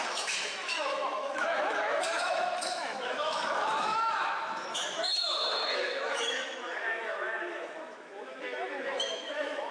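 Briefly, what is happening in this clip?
A basketball dribbling and bouncing on a gym's hardwood floor during play, among the shouts and chatter of players and spectators in a reverberant gym.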